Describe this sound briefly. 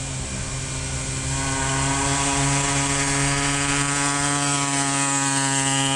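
Small 47cc two-stroke engine of a home-built motorized skateboard running at steady throttle as the board rides past, growing louder as it comes near and fading as it rides away, its pitch dropping slightly as it passes.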